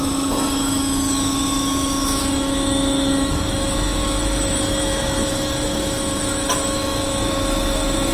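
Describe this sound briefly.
Walking floor conveyor and feed screw running as they move moist bio-waste: a steady machine hum with several held tones.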